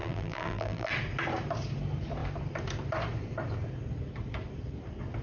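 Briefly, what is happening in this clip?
Metal rigging hardware on PSD speaker cabinets clicking and clanking as the cabinets are fitted together and stacked.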